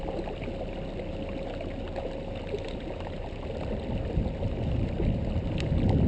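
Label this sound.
boat hull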